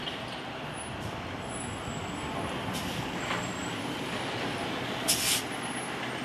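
Charter coach bus's diesel engine running as the bus pulls slowly past, with a short hiss of air from its air brakes about five seconds in.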